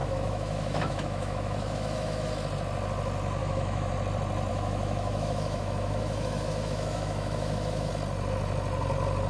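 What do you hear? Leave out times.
JCB 3DX backhoe loader's diesel engine running steadily at an even, low speed, with a few faint clicks.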